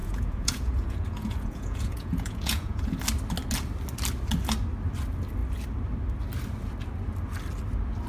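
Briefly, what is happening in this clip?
Hands kneading and squeezing a sticky slime in a glass bowl: irregular wet clicks and pops as the slime, still slightly sticky, pulls off the fingers.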